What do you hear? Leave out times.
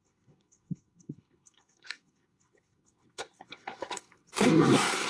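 A Weimaraner's paws tapping quickly on a wooden dock as it runs.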